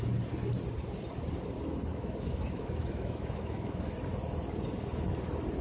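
Low, steady rumble of city traffic.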